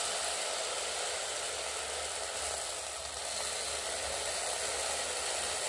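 Rava idli batter sizzling with a steady hiss as it is ladled into a hot, oiled iron kadhai.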